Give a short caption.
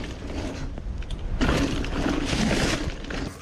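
Mountain bike clattering down a muddy trail.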